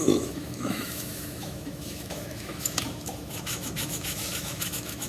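A coin scraping the coating off a paper scratch-off lottery ticket, in quick repeated strokes.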